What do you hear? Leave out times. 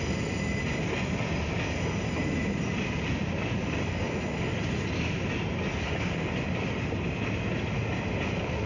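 Freight train rolling past at close range, its tank cars and covered hopper wagons rumbling steadily on the rails.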